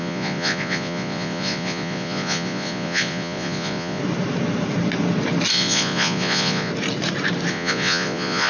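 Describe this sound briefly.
Small cardboard nail polish box being handled and opened, the bottle taken out: scattered clicks and taps.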